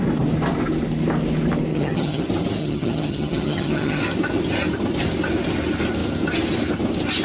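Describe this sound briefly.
Milking parlour machinery running.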